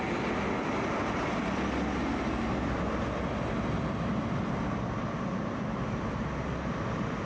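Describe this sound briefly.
A Class 43 HST (InterCity 125) passing at slow speed into a station: the diesel power cars run steadily over continuous wheel-on-rail noise.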